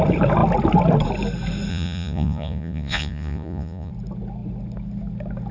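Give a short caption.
Scuba diver breathing through a regulator underwater: a short inhale through the regulator.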